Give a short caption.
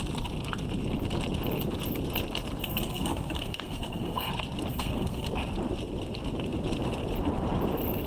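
Mountain bike rolling fast down a loose rocky trail: the tyres crunch and rattle over stones while the bike and its mounted camera shake and knock.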